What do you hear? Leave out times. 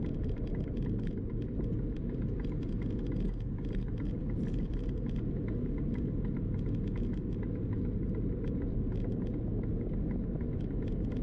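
Wind rushing over the microphone of an action camera on a moving bicycle: a loud, steady low rumble, with faint scattered rattling clicks over it.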